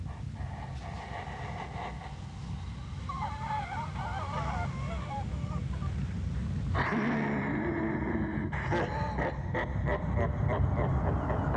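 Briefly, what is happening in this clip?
Deep, rumbling film score that swells steadily louder.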